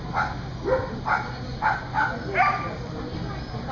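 Australian Shepherd barking about six times in quick succession while running an agility course.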